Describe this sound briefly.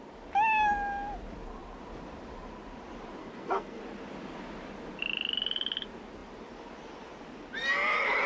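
A string of different animal calls played one after another.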